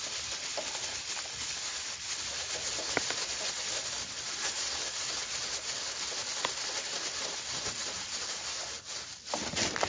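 Steady rustling of a thin plastic bag worn over the hand as long bolts are screwed in by hand, with a couple of faint clicks.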